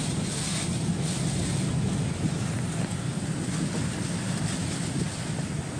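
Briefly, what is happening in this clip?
Category 1 hurricane wind with driving rain, gusting hard.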